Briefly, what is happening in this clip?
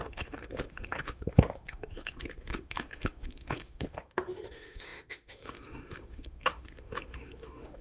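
Close-miked eating of a chilled, juicy peach dessert filled with whipped cream and Nutella: repeated bites and wet chewing, with many small sharp clicks and smacks.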